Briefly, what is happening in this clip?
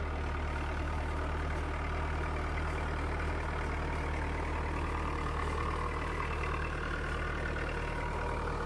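IMT 565 tractor's diesel engine running steadily under load while pulling a plough, with a thin steady whine over the deep engine note.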